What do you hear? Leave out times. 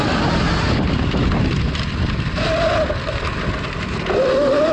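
72-volt Sur-Ron electric dirt bike ridden hard on a dirt track. The electric motor's whine comes and goes, rising and falling in pitch with the throttle, over steady wind rush on the microphone and knobby tyres churning dirt.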